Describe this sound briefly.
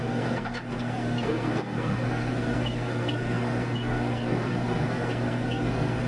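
HAAS TM-1 CNC milling machine running with a steady hum.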